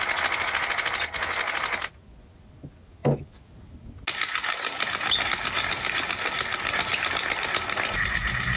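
Hand-cranked i-cord knitting machine being turned, its mechanism clicking fast and evenly. The clicking breaks off for about two seconds, with a single sharp knock in the gap, then resumes.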